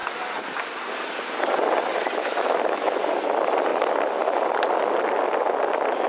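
Wind gusting across the microphone as a steady rush that grows louder about a second in, with a few faint footfalls on the railway sleepers.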